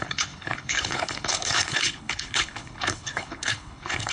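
Irregular plastic clicks and scrapes from a Deli camera-shaped hand-crank pencil sharpener being handled as its spring-loaded pencil carriage is pulled out along its metal rods, a little louder near the end.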